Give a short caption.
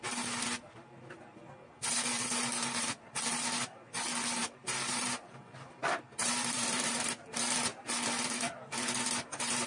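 Electric arc welding on a steel sidecar frame.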